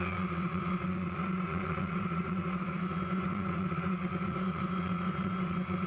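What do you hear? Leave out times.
Multirotor drone's electric motors and propellers whirring steadily, heard from the camera it carries, with small shifts in pitch as it manoeuvres.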